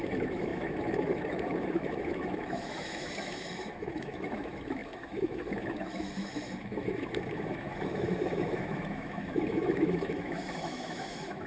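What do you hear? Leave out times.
Underwater sound of a scuba diver breathing through a regulator.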